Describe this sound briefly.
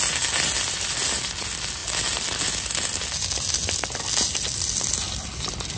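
Burger patty frying in an oiled grill pan on a gas camping stove: a steady hissing sizzle scattered with small crackles and pops.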